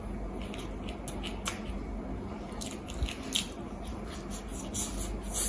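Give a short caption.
Close-miked eating of mutton curry and rice by hand: wet chewing, lip smacks and squishes, with scattered sharp clicks, over a steady low hum.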